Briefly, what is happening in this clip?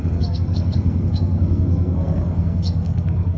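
A steady low engine-like rumble with a fast, even pulse, and short high bird chirps in small clusters a few times.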